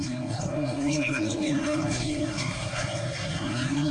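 Perhydrol (concentrated hydrogen peroxide) poured in a thin stream from a plastic bottle into a glass beaker, over a steady mechanical hum that is the loudest sound.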